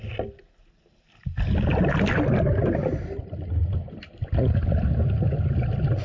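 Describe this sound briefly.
A diver breathing underwater.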